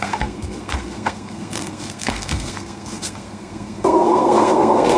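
Cardboard KeyForge deck boxes handled on a cloth-covered table: faint scattered clicks and taps as they are set down and picked up. About four seconds in, a steady dull hiss starts suddenly and holds.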